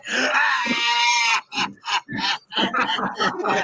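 A man's voice lets out a long held wail, lasting about a second, then breaks into choppy bursts of laughter.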